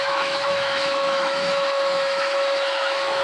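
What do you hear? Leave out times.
Vacuum cleaner running steadily through a hose as a car's interior carpets are vacuumed.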